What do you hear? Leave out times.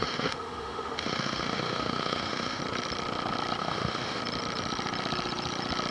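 Steady din of a room full of running vintage pinball machines.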